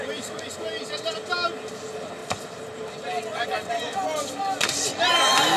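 Boxing arena crowd ambience with scattered voices and shouts from the audience and ringside, and one sharp knock about two and a half seconds in; the voices grow louder near the end.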